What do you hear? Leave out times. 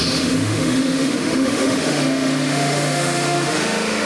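Whipple-supercharged 427 cubic-inch LS V8 making a full-throttle sweep pull on an engine dyno.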